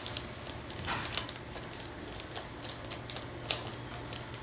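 Irregular light clicks and taps, several a second, as hands fit a magnetic hinge-masking cover over a door hinge, with one sharper click about three and a half seconds in.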